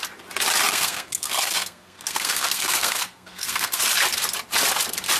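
Aluminum foil wrapping crinkling as it is pulled open by hand, in about four stretches with short pauses between them.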